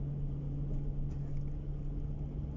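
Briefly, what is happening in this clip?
Steady drone of a car's engine and tyre rumble on dry asphalt, heard from inside the cabin while cruising, with a few faint clicks.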